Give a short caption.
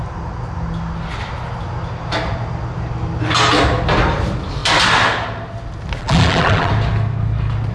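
Steel rodeo chute and gate banging and rattling.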